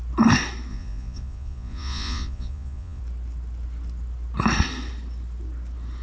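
A man sighing: two short voiced exhales about four seconds apart, with a fainter breath between them.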